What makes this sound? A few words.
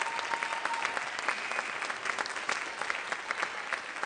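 applause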